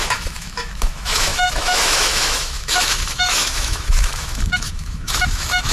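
Metal detector (XP ORX) giving short repeated beeps of one steady pitch, in small groups, as the coil passes over a buried metal target, with rustling throughout.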